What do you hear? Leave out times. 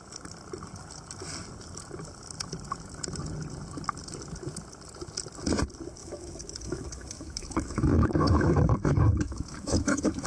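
Underwater water noise picked up by a camera in its housing.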